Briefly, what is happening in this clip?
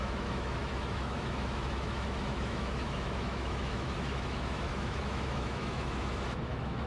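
Heavy diesel engine of harvest machinery running steadily and loud, its sound changing abruptly a few times.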